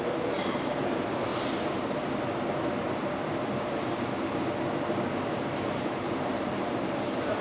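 Steady hum of hall noise with faint background voices.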